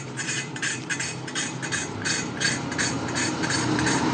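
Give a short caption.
A poppet valve being hand-lapped against its seat in an air-cooled motorcycle cylinder head.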